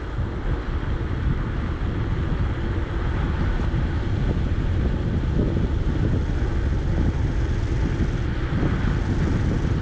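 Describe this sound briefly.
Wind rushing over the microphone of a camera carried on a moving bicycle, a steady low rumbling roar.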